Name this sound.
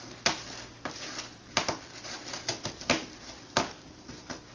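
kitten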